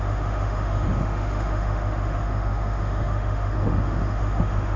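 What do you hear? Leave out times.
Diesel engine of a Class 43 HST power car idling at a standstill with a steady low hum.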